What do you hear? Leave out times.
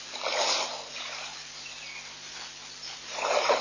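African elephant drinking at a waterhole: short noisy bursts of water and trunk sounds.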